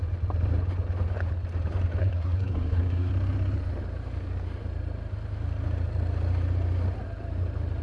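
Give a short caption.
BMW R1200GS motorcycle's boxer-twin engine running at low speed on a rough dirt track. The engine note rises and falls with the throttle.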